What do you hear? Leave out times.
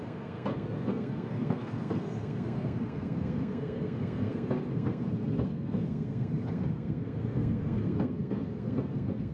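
NS DD-AR double-deck passenger coaches rolling past at close range as the train pulls out of the station, with a steady rumble and wheels clicking over rail joints.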